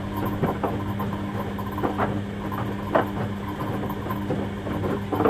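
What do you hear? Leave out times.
Front-loading Beko washing machines in the wash, drum tumbling wet laundry: a steady motor hum and water sloshing.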